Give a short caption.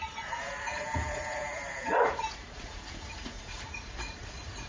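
Sheep bleating in a grazing flock.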